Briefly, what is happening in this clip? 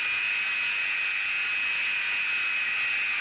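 Handheld rotary tool running at high speed with a steady high whine, its small bit grinding against a metal lighter tube. The whine steps slightly in pitch a few times.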